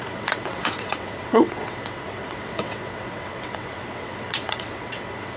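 Sharp plastic clicks and snaps as the case of a Samsung Smart Hub remote control is prised apart by hand, its clips letting go. A few clicks come close together about half a second in, and a few more about four and a half seconds in.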